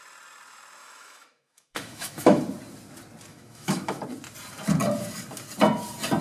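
A wooden pattern piece being pushed and knocked into place against a steel frame rail: a run of sharp knocks, the first the loudest, with scraping and rubbing of wood on metal between them.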